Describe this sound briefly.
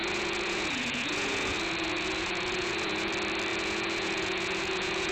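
The motors and propellers of an Eachine H8C mini quadcopter whine steadily, heard up close from its onboard camera.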